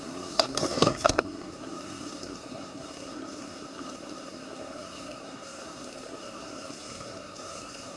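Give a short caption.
Motorboat engine running under way.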